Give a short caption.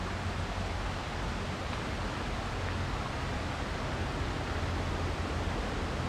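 Steady rush of flowing river water.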